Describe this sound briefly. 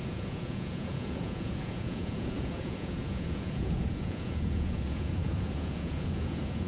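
Steady rumble and rushing noise of a moving train, heard from inside the car.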